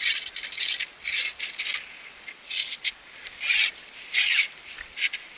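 Tall marsh grass and clothing swishing in short, irregular rustles as someone walks through it.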